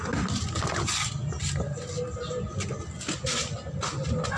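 Scattered clicks and rustles of a handheld phone being moved about while filming.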